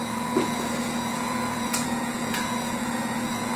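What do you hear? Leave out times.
Ankarsrum stand mixer's motor running steadily at its lowest speed, kneading bread dough with the dough hook, an even mechanical hum. A few sharp clicks stand out.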